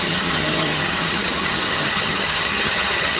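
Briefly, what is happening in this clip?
Ivatt Class 2MT 2-6-0 steam locomotive standing with steam escaping in a steady hiss.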